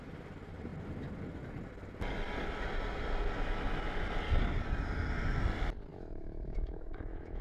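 ATV engine running as it drives along hauling a loaded trailer, with heavy wind noise on the microphone through the middle stretch. The sound changes abruptly twice, about one and a half seconds in and again about five and a half seconds in.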